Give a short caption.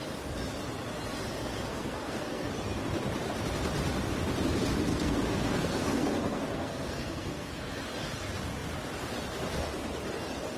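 Autorack freight cars rolling past close by.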